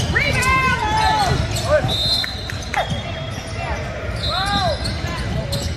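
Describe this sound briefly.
Basketballs bouncing and sneakers squeaking on a hardwood gym floor during play, with shouts and chatter from players and spectators echoing around a large hall.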